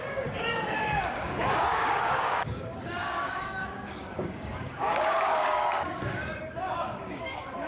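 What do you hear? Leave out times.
Basketball game sounds in a gym, heard from the stands: a ball bouncing on the hardwood under a steady mix of spectators' voices, with several short, louder bursts of crowd noise as shots go in. The sound breaks off abruptly at each cut between game clips.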